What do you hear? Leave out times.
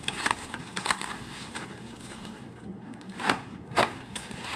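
Plastic packaging and bubble wrap crinkling and rustling as hands unwrap a parcel, with irregular sharp crackles.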